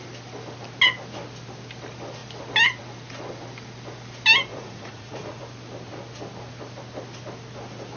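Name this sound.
cat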